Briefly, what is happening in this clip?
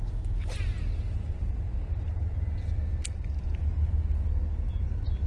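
Steady low rumble on the chest-worn camera's microphone.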